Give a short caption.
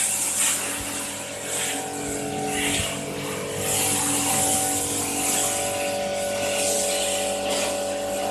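Pressure-washer pump of a self-service car wash machine running with a steady hum, while the water jet from its spray gun hisses against a van's body panels, the hiss swelling and fading as the spray moves.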